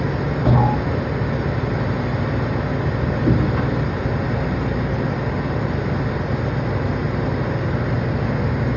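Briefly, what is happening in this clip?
Hitachi ZX135US excavator's four-cylinder diesel engine running steadily while the boom and bucket are worked, with a few short clunks.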